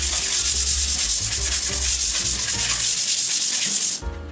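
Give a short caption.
Hand sanding of dried wall putty with an emery sheet, rubbed back and forth in quick strokes: a steady scratchy hiss.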